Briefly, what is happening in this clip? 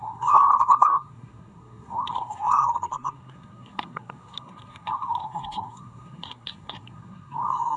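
Zebra dove (perkutut) cooing.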